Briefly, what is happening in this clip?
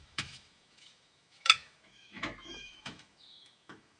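Scattered knocks, scuffs and clicks of hands-on work under a building.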